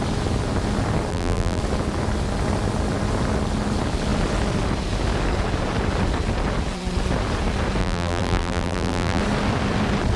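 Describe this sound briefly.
Small multirotor drone's propellers and motors whirring steadily with a low hum, mixed with wind buffeting the onboard camera's microphone.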